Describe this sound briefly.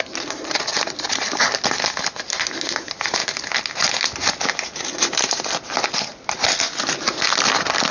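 Shiny wrapping paper and tissue paper being crinkled and torn open by hand, a dense, uneven run of crackles.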